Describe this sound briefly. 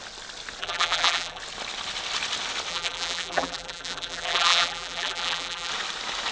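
Chili flakes and Sichuan peppercorns sizzling in hot oil in a wok.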